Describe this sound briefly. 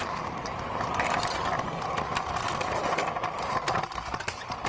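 Stunt scooter's small wheels rolling over rough concrete: a steady rumble broken by frequent clicks and knocks from the deck and wheels.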